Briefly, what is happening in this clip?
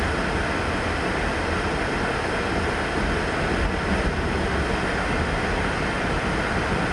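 Covered hopper cars of a CSX freight train rolling past steadily: a continuous low rumble, heard from inside a car.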